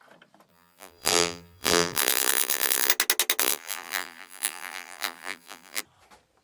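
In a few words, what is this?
power tool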